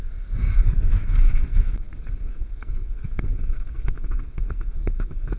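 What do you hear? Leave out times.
A mountain bike rolling down a rock slab and past on a dirt trail.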